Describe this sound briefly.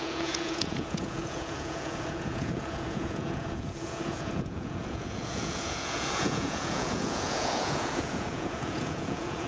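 Wind buffeting the microphone of a camera riding on a moving bicycle, with a steady low hum underneath.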